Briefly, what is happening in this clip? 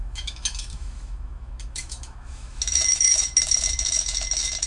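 A ten-sided die shaken hard inside a drinking glass.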